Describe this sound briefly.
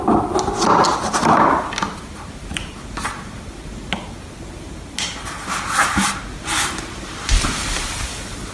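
Plastic clicks and scrapes of a hand-held LED globe lamp as its white base plate is worked against the frosted plastic sphere, irregular and short.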